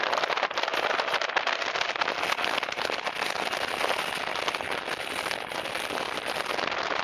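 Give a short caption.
A 1979 Arctic Cat El Tigre snowmobile's two-stroke engine is run hard at high revs, making a dense, crackling rasp over rushing wind and snow.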